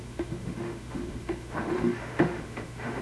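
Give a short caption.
Irregular light knocks and clicks.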